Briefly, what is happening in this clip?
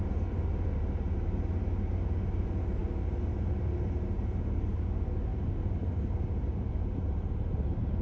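Diesel engines of several LiuGong single-drum road rollers running together, a steady deep rumble.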